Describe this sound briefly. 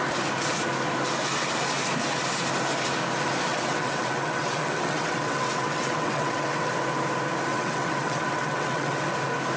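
Fire hoses spraying water onto a burning car, a steady hiss as the jets turn the fire to steam, over the even drone of an engine or pump running.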